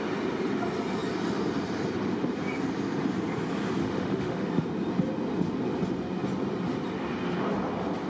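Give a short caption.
Intermodal freight train rolling past close by: a steady rumble of wheels on rail and rattling wagons, with a clickety-clack of the wheels over rail joints.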